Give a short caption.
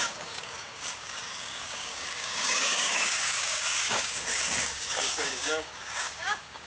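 Radio-controlled monster truck driving through mud.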